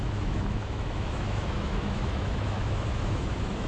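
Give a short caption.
Steady wind rushing over the camera microphone during a tandem parachute descent under an open canopy.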